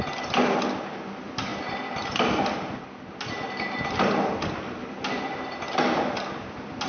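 Mechanical power press stamping in repeated strokes, about one every two seconds, four in all. Each stroke is a sharp click followed by a clattering metal strike of about half a second, over a steady machine hum.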